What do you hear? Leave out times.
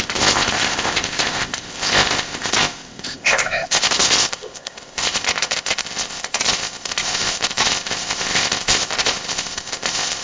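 Kraft-faced fiberglass insulation batts and their plastic wrapping being handled, crinkling and rustling in a dense, irregular run of crackles.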